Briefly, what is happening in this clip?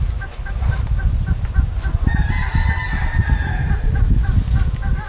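A rooster crowing and chickens clucking, over a low, uneven rumble.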